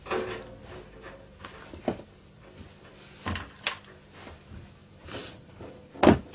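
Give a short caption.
Handling noises in a workshop: scattered knocks, bumps and rustling as objects are picked up, moved and set down on the floor.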